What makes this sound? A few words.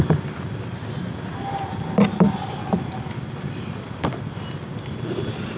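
cricket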